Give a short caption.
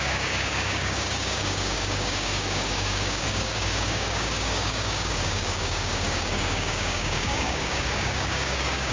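Artificial garden waterfall pouring into a pond: a loud, steady rush of falling and splashing water.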